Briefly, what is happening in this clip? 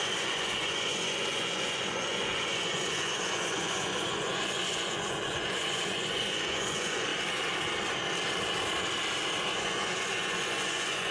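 Handheld gas torch on a butane canister burning with a steady hiss as it singes a duck's carcass.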